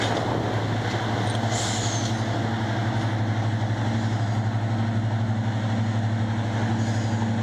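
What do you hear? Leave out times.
Mainline diesel locomotive engine running as the locomotive rolls slowly into the platform.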